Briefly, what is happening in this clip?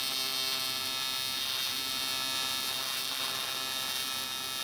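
TIG welding arc on aluminum, running as a steady AC buzz.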